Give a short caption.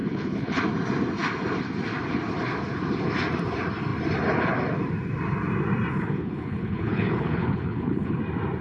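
Boeing 737-400's CFM56-3 turbofan engines at takeoff power as the jet climbs out: a steady, loud low rumble.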